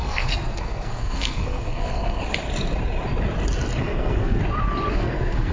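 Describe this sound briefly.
Steady low rumble of street traffic and a running vehicle engine, with a few sharp clicks and knocks over it.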